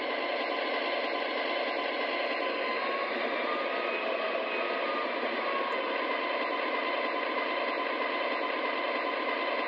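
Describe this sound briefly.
O-gauge model of a GE ES44AC locomotive playing its onboard diesel engine sound while it runs on the track: a steady, dense engine drone with no deep bass.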